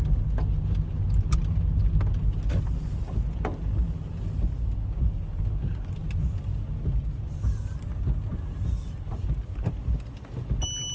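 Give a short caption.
Car driving on a wet road, heard from inside the cabin.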